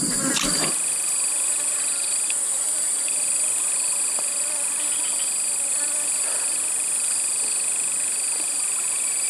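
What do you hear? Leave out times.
Steady chorus of insects: several unbroken high-pitched trills sounding together, one of them stopping and starting a few times.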